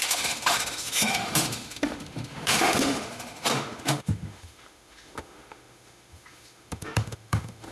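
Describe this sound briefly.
Kitchen handling noises: a string of sharp clicks, knocks and clatter as a fridge is opened and frozen waffles are laid on a foil-lined toaster-oven tray.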